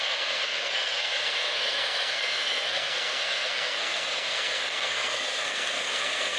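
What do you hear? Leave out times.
Boeing 777-200F freighter's twin GE90 turbofans running at takeoff power during the takeoff roll.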